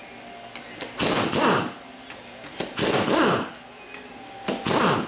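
Hand-held power ratchet spinning out the bolts of a Turbo 400 transmission pump body. It comes as three short whirring runs of about half a second, each falling in pitch, one every second and a half to two seconds.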